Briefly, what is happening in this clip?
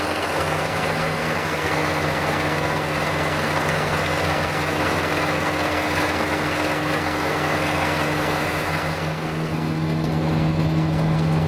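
LDH1360 diesel-hydraulic shunting locomotive's diesel engine running steadily.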